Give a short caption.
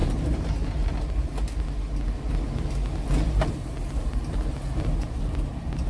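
Chevrolet Chevette's four-cylinder engine heard from inside the cabin under way.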